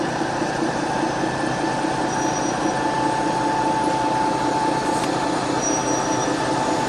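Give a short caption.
Slow-rolling freight wagons passing close by, their wheels squealing on and off.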